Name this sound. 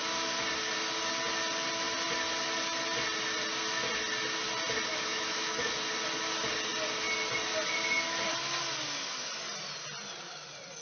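bandsaw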